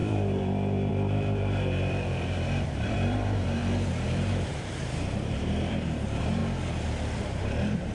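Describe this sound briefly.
Can-Am Outlander 850 XMR ATV's V-twin engine running under load while being ridden, its pitch climbing and falling with the throttle. Several quick deep revs come in the later part.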